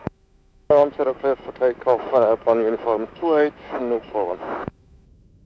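A voice over an aviation radio, switching on abruptly about half a second in and cutting off with a click near the end, with only a faint low background after it.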